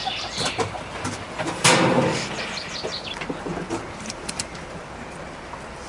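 Birds calling, with a dove cooing, over light taps and dabs of a pastry brush against a metal pie pan. There is a louder knock about one and a half seconds in.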